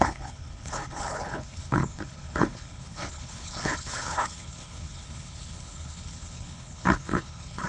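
A long slicing knife sawing through a rack of smoked pork spare ribs between the bones, in short rasping strokes, with several sharp taps as the blade meets the wooden cutting board. A steady low rumble runs underneath.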